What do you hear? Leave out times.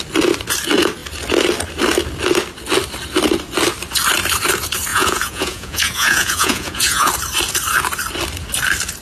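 Chunks of hard clear ice being bitten and chewed: a continuous run of rapid, irregular crunches and cracks.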